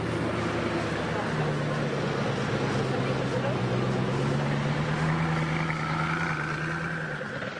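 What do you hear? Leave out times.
Bugatti Veyron's quad-turbo W16 engine running at low revs as the car pulls away in slow street traffic, a steady low drone that grows louder.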